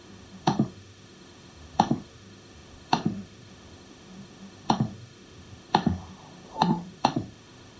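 Computer mouse button clicked seven times: sharp single clicks, unevenly spaced about a second apart.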